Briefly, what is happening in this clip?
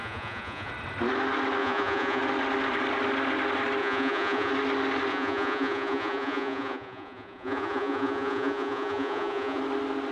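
Union Pacific Big Boy 4014's steam whistle sounding a chord in two long blasts, a short toot and a final long blast, the grade-crossing signal. After it cuts off, the train rumbles on more quietly.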